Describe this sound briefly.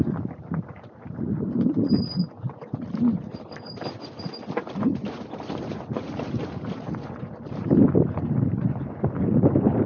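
Bicycle tyres rolling over loose gravel and stones on a dirt single track, a continuous uneven crunching dotted with knocks and rattles from the loaded touring bike.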